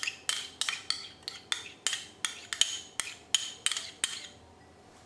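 A spoon clinking against a small ceramic bowl in a run of light, irregular taps, about three a second, as fresh cream is scraped out onto shredded chicken.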